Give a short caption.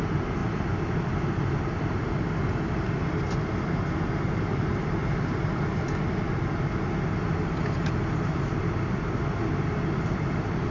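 Steady low rumble of cabin noise inside a Boeing 777-200 airliner in high-altitude flight: engine and airflow noise heard from the seat.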